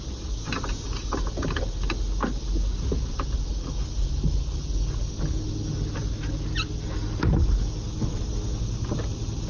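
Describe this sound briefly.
Plywood platform panels knocking and bumping as they are handled and laid down in a car's cargo area.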